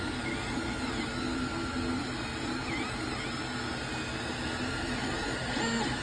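Creality Ender 3 3D printer running a print: its stepper motors sing in short tones that keep changing pitch as the print head moves back and forth laying down the first layer, over a steady whir.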